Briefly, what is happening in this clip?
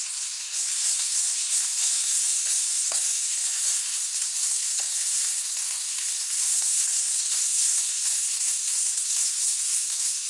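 Carrots and shredded cabbage sizzling steadily in hot oil in a wok, stirred with a spatula that scrapes and clicks against the pan now and then.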